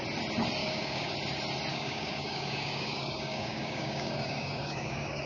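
Kobelco SK200 excavator's diesel engine running steadily while the boom and bucket move, with one short knock about half a second in.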